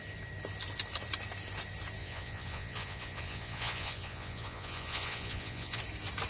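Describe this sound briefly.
Steady high-pitched insect buzzing, with short scattered crinkles and crackles of aluminium foil being peeled open by hand.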